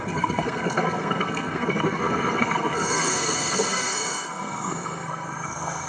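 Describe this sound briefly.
Scuba regulator breathing heard underwater.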